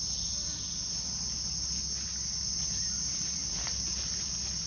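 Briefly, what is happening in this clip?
Steady chorus of forest insects: a continuous, dense high-pitched buzz that does not break or change.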